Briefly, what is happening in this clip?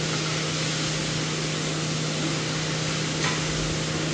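Steady hiss with a low, even hum underneath: background noise of a home recording.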